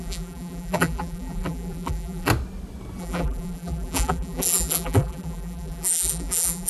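Socket ratchet turning a 10 mm bolt: a few light clicks and knocks, then short runs of quick ratchet clicking about four seconds in and several more strokes near the end.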